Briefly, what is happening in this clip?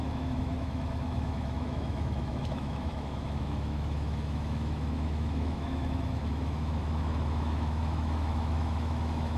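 Suzuki GS650G Katana's air-cooled inline-four engine running at low road speed, its pitch rising and falling several times as the rider opens and closes the throttle.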